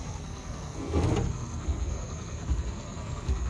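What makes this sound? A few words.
roller coaster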